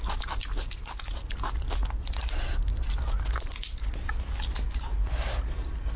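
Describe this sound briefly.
Close-miked eating of marinated small crabs: crunching and biting through the shells, with wet crackling, sucking and chewing and several louder crunches, over a steady low hum.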